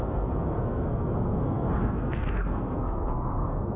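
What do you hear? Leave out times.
Surf and whitewater rushing around a surfboard, picked up by a camera mounted low on the board's nose: a loud, steady, muffled rumble.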